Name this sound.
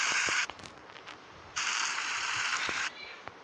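frying pan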